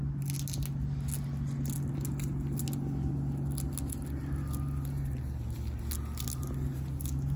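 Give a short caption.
Many small sharp clicks and scratches from red squirrels on a pine trunk, their claws on the bark and teeth on a nut, over a steady low hum.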